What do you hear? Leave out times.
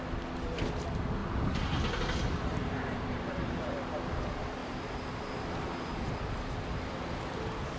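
Steady low hum of an idling vehicle, with faint indistinct voices.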